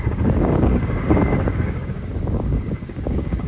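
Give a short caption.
Firefighting helicopter with a water bucket slung beneath it flying overhead, its rotors and engine making a steady low chop.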